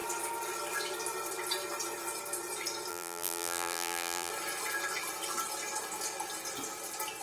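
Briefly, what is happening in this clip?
Water falling in thin streams from a Kelvin water dropper's nozzles into metal cans, a steady trickling splash.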